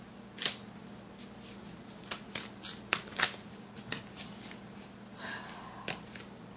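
Tarot cards being handled and shuffled: about a dozen sharp, irregular flicks and snaps of card stock, the loudest near the middle.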